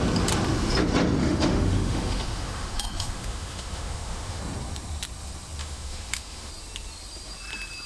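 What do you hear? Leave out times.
Socket ratchet undoing the 17 mm nuts on the cylinder studs of a Fiat 500 F 499cc engine block: ratchet clicking and sharp metal taps of the socket on the studs.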